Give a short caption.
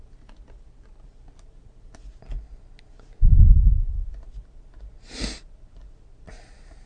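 Glossy trading cards handled and flipped through by hand: faint scattered clicks and slides of card on card.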